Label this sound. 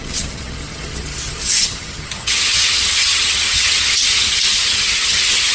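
hiss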